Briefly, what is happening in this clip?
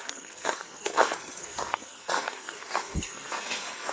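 Footsteps of people walking, many irregular short scuffs and steps, with voices talking in the background.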